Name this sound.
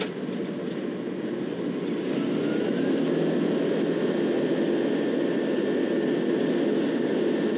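aircraft engine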